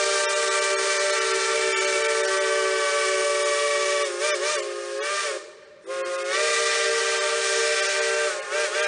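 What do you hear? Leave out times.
Steam whistle of Cass Scenic Railroad's Shay locomotive No. 2, sounding several notes at once over the hiss of steam.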